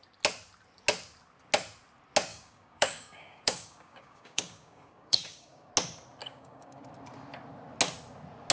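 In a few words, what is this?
hammer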